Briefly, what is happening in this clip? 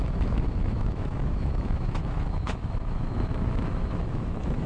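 Supercharged Studebaker 289 V8 running hard under load, heard from the cockpit.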